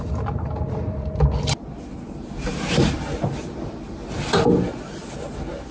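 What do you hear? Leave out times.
Things being handled and set down on a wooden desk.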